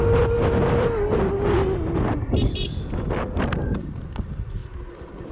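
A cargo truck passing close by, its engine drone sliding steadily lower in pitch as it goes past, with wind buffeting the microphone. About three and a half seconds in it fades to a lower rumble of engine and road noise.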